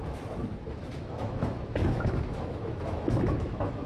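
Bowling-alley lane noise: the low rumble of bowling balls rolling down the lanes, with scattered knocks of balls and pins.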